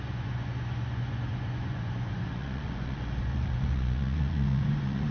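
Two coupled Class 221 Super Voyager diesel units pulling away, their underfloor diesel engines running with a steady low drone. The sound grows louder, with a higher engine note joining about four seconds in, as they power up.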